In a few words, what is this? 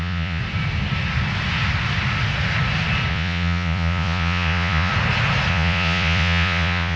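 jet engine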